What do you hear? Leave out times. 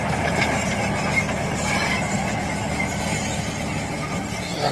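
SHANTUI SD22 crawler bulldozer's diesel engine running steadily under load as it pushes soil, with a few sharp clanks.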